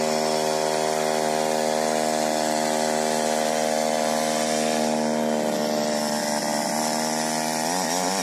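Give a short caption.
Small petrol engine of a mini weeder (garden power tiller) running steadily while its tines churn loose soil.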